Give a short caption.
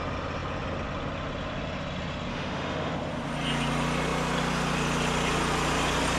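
EZ Boardwalk 40 portable bandsaw mill's engine running steadily at a low level.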